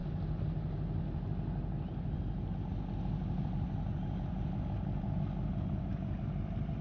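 A vehicle engine running steadily: an even, low drone with no change in pitch.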